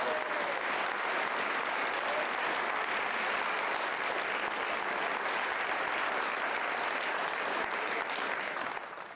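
Audience applauding steadily as a player walks on stage, the clapping dying away quickly near the end.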